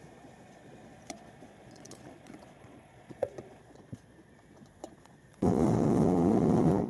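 Hot-air balloon's propane burner firing in one loud blast of about a second and a half, starting suddenly near the end and cutting off, after a quiet stretch with a few faint clicks.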